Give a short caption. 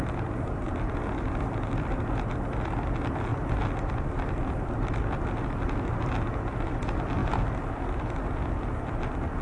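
Steady low rumble of a car cruising at highway speed, heard from inside the cabin: road, engine and wind noise running evenly without a break.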